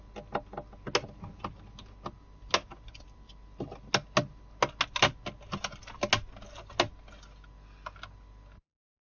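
Plastic trim strip above a Toshiba Satellite L650 laptop's keyboard being pried off with a pry tool, its clips clicking and snapping loose in a run of irregular sharp clicks, the loudest in the middle.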